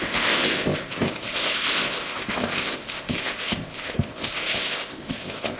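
Gift wrapping paper being ripped and crumpled by two children's hands, a busy run of irregular rips and rustles.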